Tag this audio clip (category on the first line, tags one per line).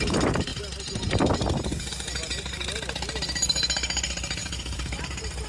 Sound effects > Other mechanisms, engines, machines
construction
noise
work